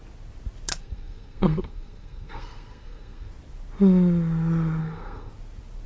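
A woman's soft wordless vocal sounds, close to the microphone: a short murmur about one and a half seconds in and a longer held hum or sigh about halfway through. A single sharp click comes a little over half a second in.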